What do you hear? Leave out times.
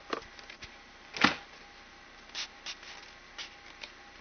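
Folded-paper popper whipped down through the air.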